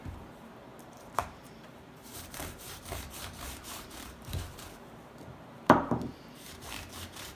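Applicator head of a Kiwi sneaker cleaner bottle scrubbing back and forth over the knit upper of an Adidas Yeezy Boost 350 V2, a rhythmic rubbing of about three strokes a second. A sharp knock comes about one and a half seconds in, and a louder one near the six-second mark.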